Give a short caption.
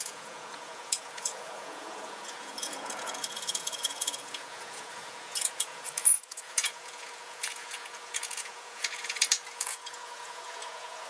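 Socket ratchet clicking in quick bursts, with metal tools and bolts clinking, as the recoil starter cover is bolted back onto a small engine. A faint steady hum sits underneath.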